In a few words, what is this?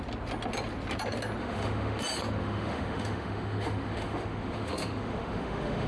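hand tools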